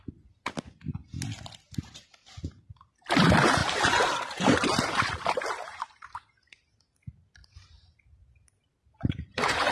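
A hooked northern pike thrashing and splashing in shallow water at the shore, loudest for about three seconds starting some three seconds in, after a run of lighter, scattered splashes.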